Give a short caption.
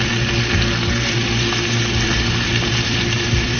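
Flour-dredged chicken breasts frying in vegetable oil in a cast-iron skillet.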